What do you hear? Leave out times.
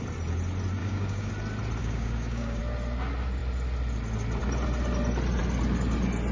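Diesel engine of heavy earthmoving machinery running throughout, its low note stepping up and down several times as the load changes.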